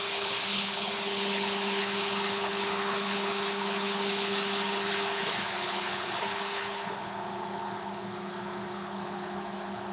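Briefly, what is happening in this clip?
CNC milling machine cutting an aluminium bar: the spindle and end mill run with a steady hum while two compressed-air nozzles aimed at the cutter hiss.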